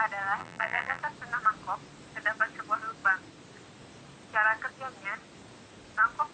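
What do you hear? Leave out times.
A voice speaking in short phrases with brief pauses, thin and tinny with no low end, like speech heard over a telephone line.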